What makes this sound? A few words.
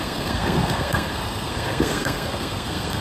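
clicking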